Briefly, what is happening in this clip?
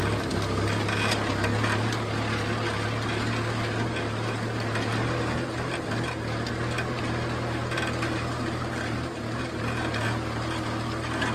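Kubota M6240 tractor's four-cylinder diesel engine running steadily under load while pulling a disc plow through dry soil.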